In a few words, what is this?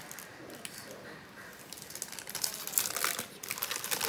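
foil bag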